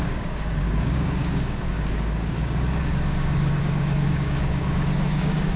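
2022 GMC Sierra AT4X's 6.2-litre V8 running steadily at low revs as the truck crawls slowly over rocks.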